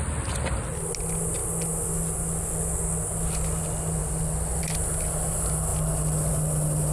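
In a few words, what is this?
engine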